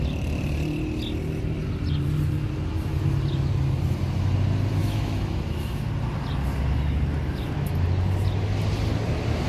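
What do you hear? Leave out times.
Road vehicle engine running, its pitch rising and falling as it drives.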